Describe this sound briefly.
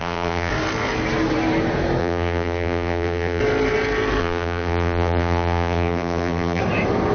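A pack of late model stock cars' V8 engines running hard around a short oval, loud and continuous.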